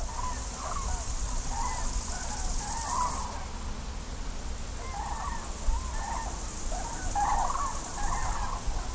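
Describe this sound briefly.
Meadow insects chirring in a steady high hiss.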